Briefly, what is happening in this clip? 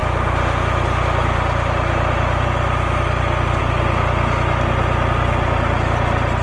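Fendt 209 F tractor engine running steadily.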